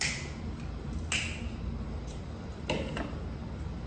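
Sharp snaps of king crab leg shells being cut with kitchen scissors and cracked by hand, a handful of them roughly a second apart, the last two close together.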